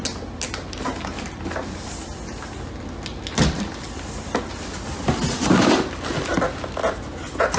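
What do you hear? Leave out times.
Cardboard boxes and grocery packs being handled, slid and set down on a folding table: irregular rustling and scraping with scattered knocks.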